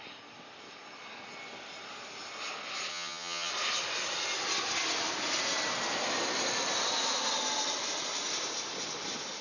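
Airbus A320-232 jet airliner on landing approach passing low overhead, its IAE V2500 turbofans growing louder to a peak and then easing off near the end. The engine whine falls in pitch as it passes.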